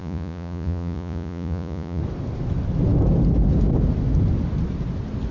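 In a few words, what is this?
thunderstorm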